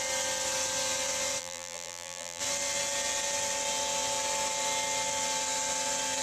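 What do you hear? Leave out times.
CNC stone router spindle driving a diamond bullnose profiling wheel (position three of a demi bullnose) along the edge of a 3 cm stone countertop under water spray. It makes a steady whine with several held tones over a constant hiss of grinding and spray, running evenly without a change in pitch.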